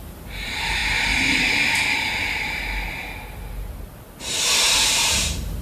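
A woman's slow breathing, heard as airy breaths: a long breath of about three seconds, then a shorter, louder breath about four and a half seconds in, and the next breath starting near the end.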